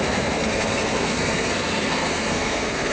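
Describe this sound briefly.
Military turbine helicopters running close by: steady rotor and engine noise with held whining tones and no break.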